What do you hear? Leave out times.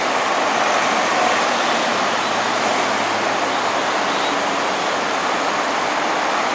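Steady rushing of shallow water flowing over a concrete canal bed.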